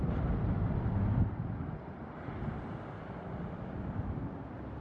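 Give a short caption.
Heavy truck's diesel engine running close by.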